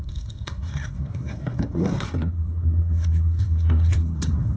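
Small scissors snipping through a die-cut cardstock circle in a few short crisp cuts, halving it, with light clicks of the card pieces being handled.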